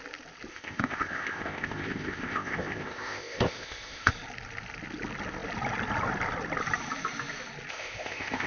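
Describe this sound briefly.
Underwater: a scuba diver breathing through a regulator, with bubbling exhalations that swell and fade in slow cycles.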